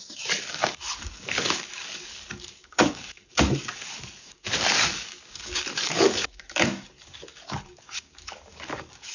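Packaging being torn open and handled during an unboxing: irregular rustling, crinkling and scraping, with a few sharp knocks.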